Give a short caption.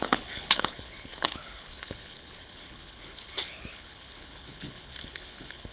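An Akita puppy and an older Akita play-wrestling on ice.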